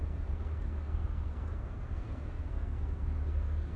Bosporus soundscape from Istanbul Modern balcony
ship, ferry and air traffic on the Bosporus